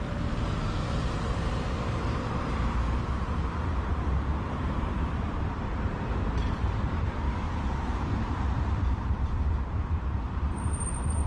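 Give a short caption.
City road traffic: a steady rumble of engines and tyres.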